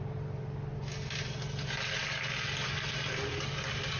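Hot oil poured over steamed fish topped with spring onions, sizzling and crackling as it hits. The sizzle starts about a second in and is loudest a second later, over a steady low hum.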